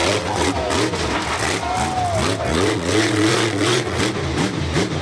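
Monster truck engine revving hard, its pitch swinging up and down several times while the truck pulls a wheelie and drives off.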